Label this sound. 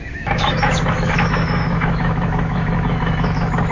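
pickup truck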